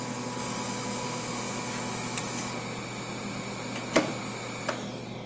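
Running wash station of a Branson ultrasonic aqueous cleaning system: a steady hiss with several steady hum tones from its recirculation pump and ultrasonics. The high hiss cuts off suddenly about two and a half seconds in, leaving a fainter hum, and a couple of sharp knocks follow.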